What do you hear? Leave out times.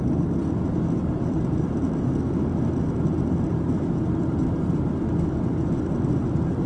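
Steady cabin noise inside a Boeing 737-700 in flight: a low rush of airflow mixed with the drone of its CFM56-7B turbofan engines, with a faint high, steady whine above it.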